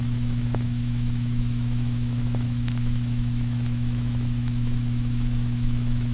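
Silent groove between tracks on a vinyl LP: a steady low electrical hum under faint surface hiss, with a few isolated clicks from the record surface.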